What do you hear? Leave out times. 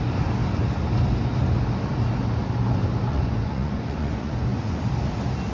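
Steady low rumble of vehicle and traffic noise heard from inside a car cabin as it nears a railroad crossing where a freight train is passing; no horn sounds.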